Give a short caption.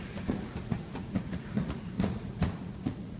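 Two basset hound puppies' wagging tails beating against a padded dog bed.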